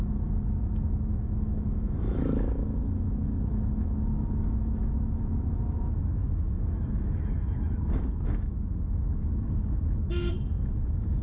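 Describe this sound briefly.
Steady low rumble of road and engine noise inside a moving car.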